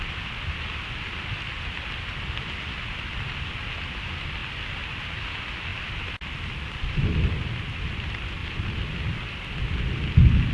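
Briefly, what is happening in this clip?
Thunderstorm.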